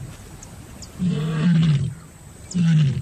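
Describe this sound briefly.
A lioness in heat calling to males with a series of deep, moaning roar-grunts.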